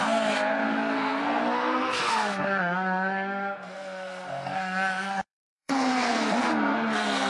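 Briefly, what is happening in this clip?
Historic rally cars passing one after another under hard acceleration, each engine revving high, its pitch climbing and dropping with each gear change.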